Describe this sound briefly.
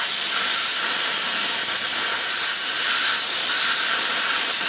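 Plasma cutter cutting metal.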